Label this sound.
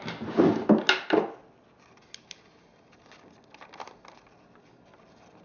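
paper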